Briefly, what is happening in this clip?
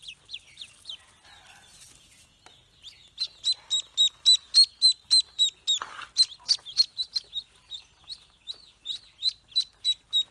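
Newly hatched ducklings peeping.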